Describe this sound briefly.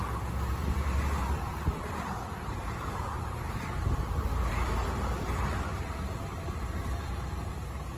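Car driving at highway speed, heard from inside the vehicle: steady tyre and road noise on concrete pavement over a low engine rumble.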